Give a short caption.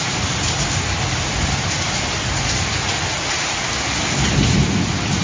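Steady rain falling on corrugated tin roofs and leaves, a constant hiss.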